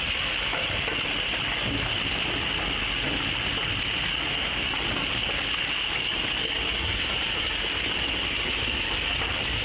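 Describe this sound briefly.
Scrap-metal shredding line running: steady, unbroken machine noise with a bright hiss in the upper range and no distinct impacts.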